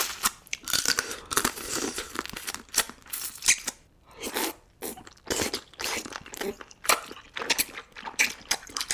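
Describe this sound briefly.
Close-miked eating: crisp, crunchy bites of fried shrimp and crab in shell, with wet chewing, in rapid runs of crunches broken by a few short pauses.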